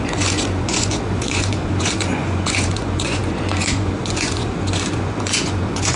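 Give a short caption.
Wooden pepper mill grinding black peppercorns.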